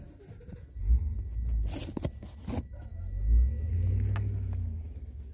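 Cardboard shipping box being handled, with short scrapes and knocks. From about a second in, a loud low rumble sets in underneath and keeps going.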